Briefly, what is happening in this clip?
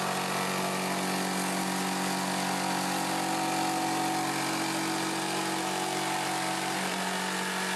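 Handheld electric jigsaw running steadily as it cuts a hole through a plastic cooler lid.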